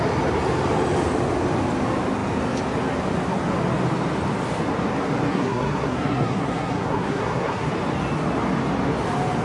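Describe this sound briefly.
Steady background hum of road traffic, with no distinct events.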